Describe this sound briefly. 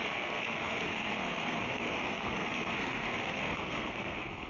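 Large crowd applauding.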